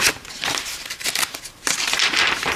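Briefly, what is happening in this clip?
Paper instruction sheet of a plastic model kit being handled and its pages turned: a run of irregular rustles and crinkles.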